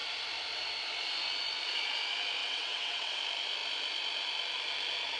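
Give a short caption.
Handheld corded electric percussion massager switched on and running with a steady motor whir while pressed against a person's back and legs.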